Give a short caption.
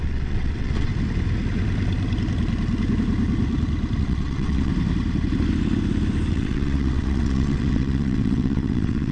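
BMW R1200RS boxer-twin engine running steadily under way.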